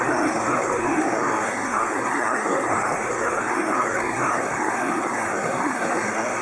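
Steady rushing wind noise with the low, even hum of a distant diesel railcar engine. A bird repeats short chirps, about two a second, which stop a little before four and a half seconds in.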